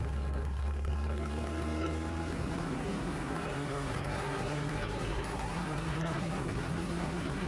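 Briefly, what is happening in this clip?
GT2-spec 2007 Corvette C6 Z06's 7.0-litre LS7 V8 at full track pace, heard from inside the cabin. The engine note climbs and falls back again and again as the car accelerates down the straights and slows for the corners.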